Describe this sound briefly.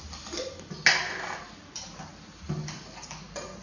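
Plastic bottles handled on a hard tabletop: a few scattered knocks and clicks.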